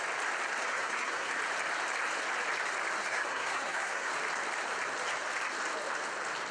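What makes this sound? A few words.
applause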